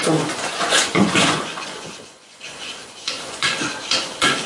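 Spoons scraping and clinking against glass mixing bowls as thick slime is stirred, in irregular short clicks. The slime has just set stiff from a borax activator.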